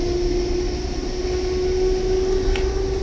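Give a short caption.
Dutch NS Mat '64 Plan V electric multiple unit heard from inside the carriage as it accelerates. Its traction motors whine in several tones that climb slowly and steadily in pitch over a low rumble of wheels on track.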